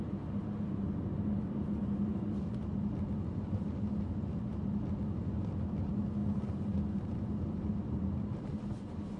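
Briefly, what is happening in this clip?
A car driving at a steady speed: engine and tyre noise on the road make an even drone with a steady low hum.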